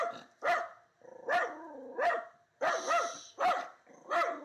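Miniature schnauzer barking repeatedly and fiercely, about seven sharp barks evenly spaced, roughly one every three-quarters of a second.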